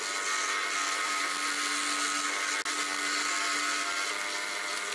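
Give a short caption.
Power tools running in three short bursts.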